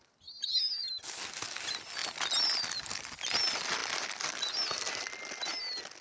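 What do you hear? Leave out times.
Young gulls giving short, high, thin whistling calls, many times over, as they crowd round for food.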